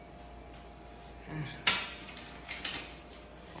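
A sharp click about two seconds in, then a few lighter clicks about a second later, over a steady low hum.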